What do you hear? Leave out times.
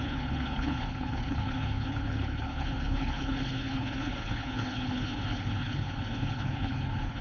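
A Polaris RZR side-by-side's engine running steadily at road speed.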